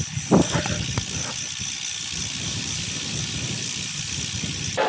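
Wind buffeting a bike-mounted camera's microphone over the rolling noise of a road bike riding along, with a few short clicks about half a second to one and a half seconds in.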